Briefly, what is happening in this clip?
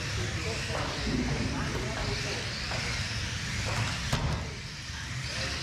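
Radio-controlled F1 stockcars racing on a carpet oval: electric motors and tyres running steadily.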